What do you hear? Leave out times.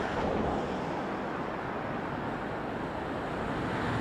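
Road traffic noise.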